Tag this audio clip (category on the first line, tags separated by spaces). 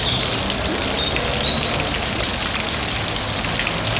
Soundscapes > Nature
ambience birds fountain